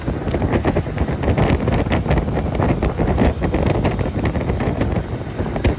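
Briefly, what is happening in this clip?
Wind buffeting the microphone on a speeding motorboat, over the rushing of its churning wake and the boat's engine, with frequent sharp crackles.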